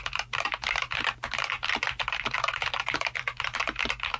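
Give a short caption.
Keydous NJ80-C Hall effect keyboard with Outemu Magnetic Beige Pink linear switches, aluminum plate and PBT double-shot keycaps, typed on quickly in a dense run of keystrokes.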